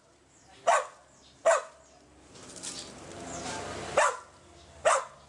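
A dog barking sharply five times in uneven bursts, two close pairs and a gap, while nosing into a heap of dry leaves and brush, with a faint rustle of the dry leaves between the barks.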